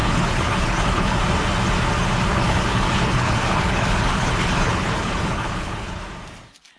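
1959 GMC pickup truck cruising at highway speed, heard from inside the cab: a steady, loud mix of engine, road and wind noise. It fades out near the end.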